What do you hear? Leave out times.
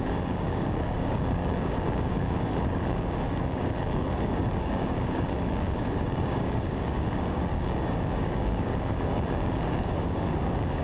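Steady drone of a light propeller airplane's engine and propeller in flight, heard through a camera mounted on the wing.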